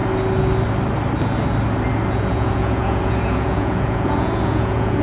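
Heavy vehicle's diesel engine running steadily, a low even hum with no change in speed.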